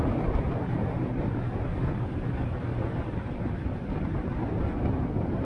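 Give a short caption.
Honda Shadow 125's small V-twin engine running while riding at road speed, mixed with steady wind rush on the microphone.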